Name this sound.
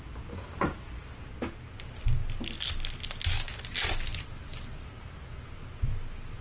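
card pack wrapper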